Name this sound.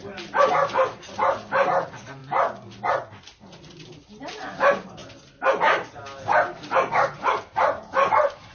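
dog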